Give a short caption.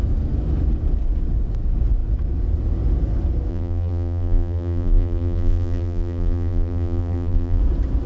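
Engine and road rumble of a cab-over truck being driven, heard from inside the cab.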